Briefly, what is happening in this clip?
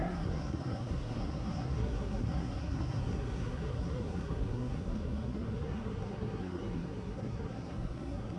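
Ocean surf breaking and washing over rocks, with wind buffeting the microphone as a low rumble.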